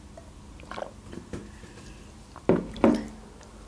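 Close-miked drinking and eating sounds: small wet mouth clicks as juice is sipped from a glass, then two sharp, loud mouth sounds close together nearly three seconds in as a bite is taken from a piece of khachapuri.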